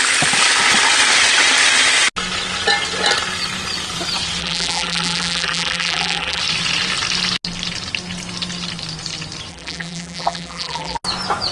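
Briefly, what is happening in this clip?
A whole chicken frying in hot oil in a large aluminium pot.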